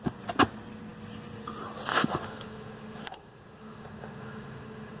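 Handling noise of hand tools and the held camera: a few sharp clicks and knocks, the loudest about half a second in, a short scraping cluster about two seconds in and one last click a second later, over a faint steady hum.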